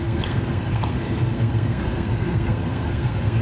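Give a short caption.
Steady low mechanical hum.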